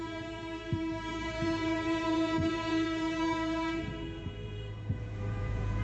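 A vehicle horn sounds one long steady blast for about four and a half seconds, with a few faint knocks, and other horn tones carry on near the end. It is the honking of a large vehicle convoy moving through the streets.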